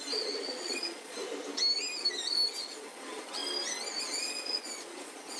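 Birds singing: repeated whistled phrases of several notes each, stepping and gliding in pitch, over a faint steady hiss.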